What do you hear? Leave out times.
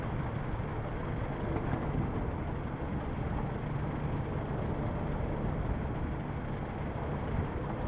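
Steady road and traffic noise picked up from a vehicle moving along a town street: a dense low rumble of engines and tyres.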